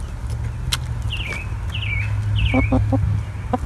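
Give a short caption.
Backyard hens clucking and chirping in short bursts of small high calls while they peck, with scattered sharp taps.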